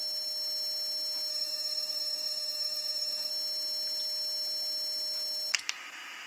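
A steady single-pitch beep from the (tr)uSDX transceiver's sidetone while it is keyed down, sending a test carrier through the SWR meter into a 2:1 mismatch load. The tone cuts off with a click about five and a half seconds in and comes back just over a second later.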